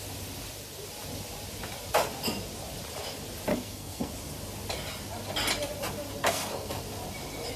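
Thin-sliced calf liver deep-frying in a large pan of oil, sizzling steadily. Metal utensils clink and knock against the pan and trays several times from about two seconds in.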